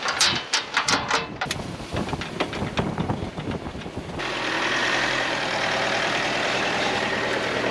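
Sharp metal clicks and rattles of a caravan's tow coupling and chain being handled, then, about halfway through, a Mitsubishi L200 pickup's diesel engine running steadily.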